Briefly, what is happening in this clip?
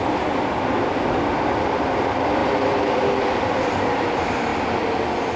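Running noise inside a Fukuoka City Subway 1000N series car, fitted with Hitachi 3-level IGBT-VVVF control, as it travels through a tunnel: a loud, steady roar of wheels and running gear. Faint whining tones come and go over it.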